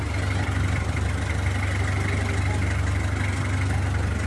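Outrigger fishing boat's engine running steadily, a constant low hum with a thin steady whine above it.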